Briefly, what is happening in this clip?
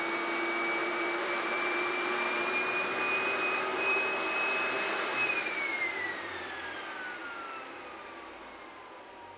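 Electric starter motor driven by a PWM speed controller, run up smoothly.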